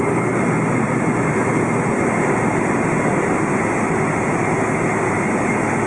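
Steady cabin roar of a Boeing 777-200 on the ground, its GE90 engines running evenly with rolling noise, heard from a window seat beside the engine. The sound holds level with no change in pitch.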